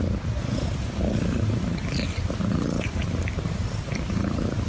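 Domestic cat purring, a steady low pulsing rumble, with a few faint clicks over it.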